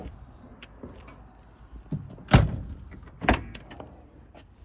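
Leyland P76 car door being handled: two heavy metallic clunks about a second apart, halfway through, with small clicks and rattles of the bare-metal door around them.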